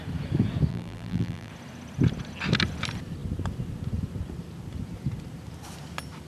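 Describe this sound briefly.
Low outdoor rumble with faint voices, broken by a few short sharp clicks of golf clubs striking balls on short chip shots near the green.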